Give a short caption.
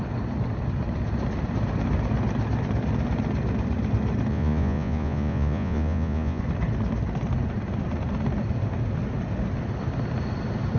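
A 1903 Cadillac's single-cylinder engine running steadily as the car drives along, with road noise around it.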